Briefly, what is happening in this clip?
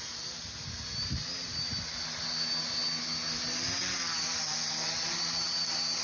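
V-tail quadcopter's electric motors and propellers buzzing in flight, growing louder as it comes closer.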